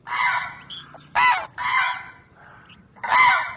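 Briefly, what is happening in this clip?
Demoiselle cranes calling: many short, rough calls in quick runs, with brief pauses between bouts.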